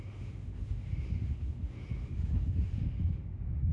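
Wind buffeting and handling noise on a phone microphone held close to the paint: an uneven low rumble that grows busier in the second half.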